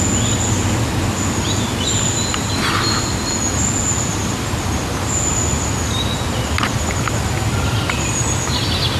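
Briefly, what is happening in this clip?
Outdoor ambience: birds chirping, with a thin, high-pitched chirp repeating over and over, above a steady low rumble.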